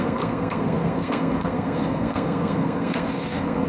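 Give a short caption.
Thick paper rustling and crackling in the hands, in irregular short clicks, as it is folded and pressed against the bottom edge of a shoe last to crease a pattern. A faint steady hum lies underneath.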